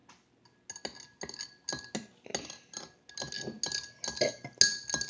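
Small metal spoon stirring chocolate milk in a drinking glass, clinking rapidly against the glass's side, with a faint ringing from the glass. It starts about a second in and stops just before the end.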